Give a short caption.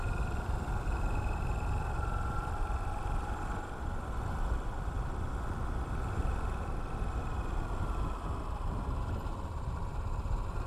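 Yamaha SR400's air-cooled single-cylinder engine running steadily as the motorcycle rides along, with wind and road rush.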